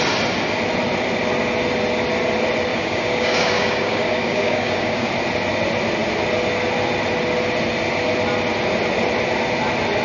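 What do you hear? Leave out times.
Steady mechanical hum and hiss of workshop machinery.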